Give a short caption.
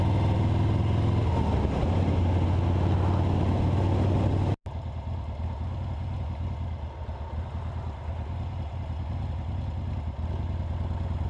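Motorcycle engine running at a steady cruise.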